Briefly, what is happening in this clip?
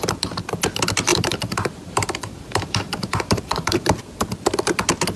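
Typing on a MacBook Pro laptop keyboard.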